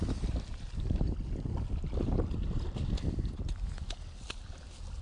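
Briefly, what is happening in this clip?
Wind rumbling on the microphone of a body-worn camera, with rustling handling noise and a few sharp clicks.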